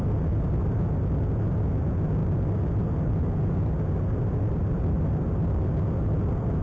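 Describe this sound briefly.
Embraer E-Jet's twin turbofan engines at takeoff power, heard from inside the cabin over the wing: a loud, steady rumble as the airliner lifts off and climbs.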